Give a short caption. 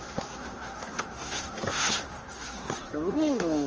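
A cardboard box being opened by hand: scattered clicks, scrapes and crinkles of cardboard and packing.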